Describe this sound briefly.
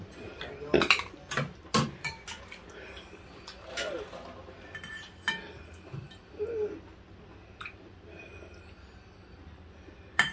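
Spoons and chopsticks clinking and tapping against ceramic bowls and a clay soup pot during a meal, in scattered irregular taps.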